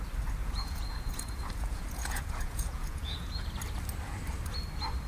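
A Doberman and another dog play-fighting on grass: scattered scuffles and paw thuds over a steady low rumble.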